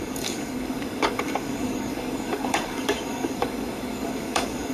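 Half a dozen sharp, irregularly spaced clicks of side cutters snipping the soldered component leads on a circuit board, over a faint steady hum.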